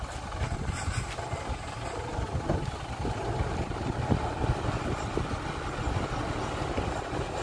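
Hyundai dump truck's diesel engine running steadily while its tipper bed is raised to dump a load of soil, with a few light knocks in the middle.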